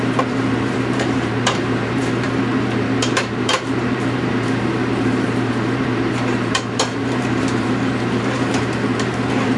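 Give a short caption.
Onions frying in butter in a pan over a steady hum, with about ten sharp, irregular clicks and knocks, like a utensil striking the pan while stirring.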